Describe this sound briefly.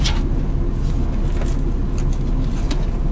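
Hands working a deco mesh wreath, its ribbon bow and pipe cleaners: a few scattered faint rustles and light clicks over a steady low hum.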